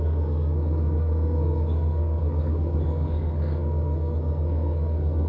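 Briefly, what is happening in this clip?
Cabin sound of a 2006 New Flyer D40LF diesel city bus under way.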